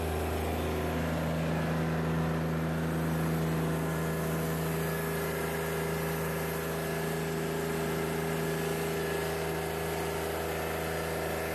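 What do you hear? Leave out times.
Portable band sawmill's engine running steadily under load while its band blade cuts through an English walnut log.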